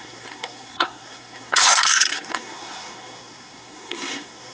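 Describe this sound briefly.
Antique cast iron J&E Stevens Mule Entering Barn mechanical bank being worked by hand. Small clicks and taps as it is set.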